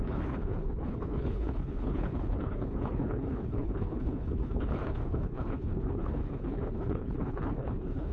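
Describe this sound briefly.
Heavy wind buffeting the handlebar camera's microphone on a road bike riding fast into a headwind, a dense steady rumble with a few light clicks scattered through.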